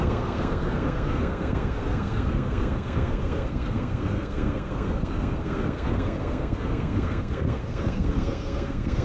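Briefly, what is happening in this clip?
Steady wind rush buffeting the microphone of a cyclist riding on the road.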